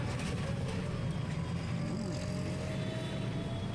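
Steady low rumble of a rickshaw moving through city traffic, heard from inside it, with a faint rising whine in the second half.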